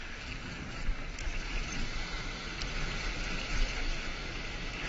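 Ocean surf washing over shoreline rocks, a steady hiss, with wind rumbling on the microphone.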